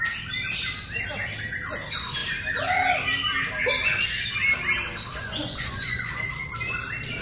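Many caged white-rumped shamas (murai batu) singing at once: a dense, continuous chorus of overlapping whistles and rapid chirps.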